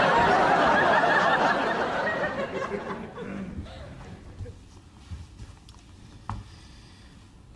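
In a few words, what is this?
audience laughter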